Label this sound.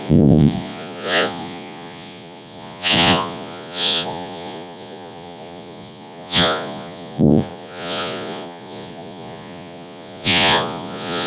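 breathing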